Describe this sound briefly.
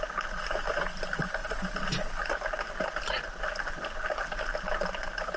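Underwater crackling: a dense, irregular scatter of small clicks and snaps from marine life on the seabed, a sign of plenty of life in the area.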